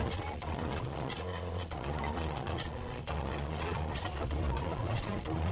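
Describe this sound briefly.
Silhouette Cameo 3 cutting machine's motors running.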